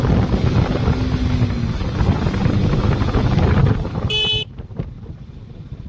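Riding noise of a KTM Duke 200's single-cylinder engine mixed with wind rush on the move. About four seconds in, a vehicle horn toots once, briefly, and then the noise drops sharply and stays much quieter.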